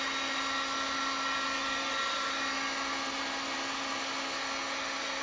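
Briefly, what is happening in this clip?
Drill Master handheld heat gun running steadily on its high setting: an even motor-and-fan whine over a rush of hot air.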